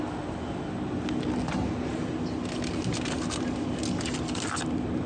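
A spiral-coil snack vending machine's steady low hum, with a sharp knock about one and a half seconds in and then a run of light rattling clicks that ends in a second knock near the end, from the machine's push-flap delivery door being handled.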